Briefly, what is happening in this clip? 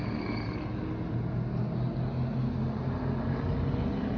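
Race ute engine running on the circuit: a steady, even drone.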